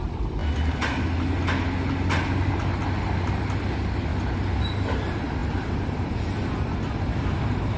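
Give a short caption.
Scania G440 tractor unit's diesel engine running at low revs while the cement tanker rig moves slowly, a steady low rumble with a few scattered clicks and knocks.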